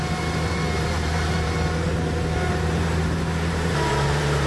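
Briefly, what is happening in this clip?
The Kubota engine of an Avant compact loader runs steadily under hydraulic load while its ripper tears out a tree stump.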